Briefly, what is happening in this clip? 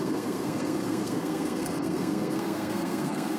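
Gas forge burners running with a steady, low rushing noise.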